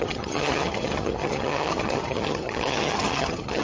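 Blue woven-polypropylene IKEA FRAKTA shopping bag rustling and crinkling as it is handled and opened, in irregular surges.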